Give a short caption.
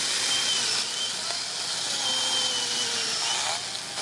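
Makita HCU02ZX2 36V (two 18V LXT batteries) cordless 12-inch chainsaw running and cutting through a log, its electric motor's pitch wavering as the chain bogs and recovers in the wood.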